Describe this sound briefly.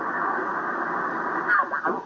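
Drake R-4C tube receiver's audio while being tuned down the 40-meter band: steady band noise.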